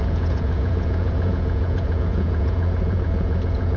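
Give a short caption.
Single-engine floatplane's piston engine and propeller running at low power while it taxis on the water, heard inside the cockpit as a loud, steady low drone.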